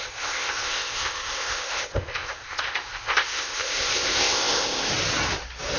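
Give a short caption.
Paper facing being peeled off a sheet of foam core board.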